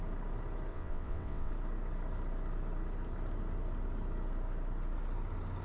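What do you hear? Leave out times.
Semi-truck diesel engine running steadily with a low drone, heard from inside the cab while the truck reverses a trailer.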